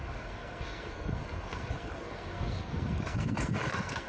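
Wind rumbling on the microphone outdoors. Near the end, a child's bicycle rolls in over the dirt track with a scattered crunching from its tyres.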